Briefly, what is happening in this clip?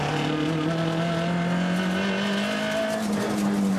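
Škoda Felicia Kit Car's four-cylinder rally engine at racing pace, heard from inside the cockpit, with revs repeatedly climbing and dropping as it accelerates, shifts and slows for corners.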